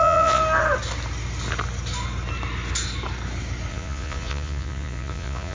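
A rooster crowing, the long held end of the crow ending about half a second in. After it only a steady low hum remains, with a few faint clicks.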